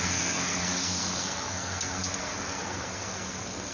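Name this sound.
pickup engine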